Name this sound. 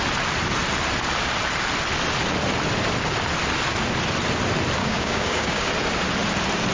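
thunderstorm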